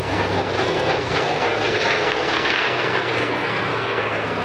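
Aircraft flying overhead: a loud, steady engine drone with a low hum underneath.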